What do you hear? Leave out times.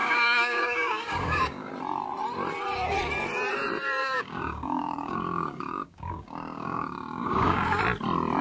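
Domestic pigs grunting and squealing, one call after another.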